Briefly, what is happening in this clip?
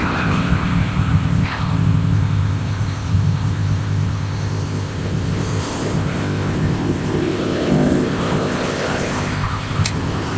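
Steady low rumble of road traffic going past, with a few light sharp clicks.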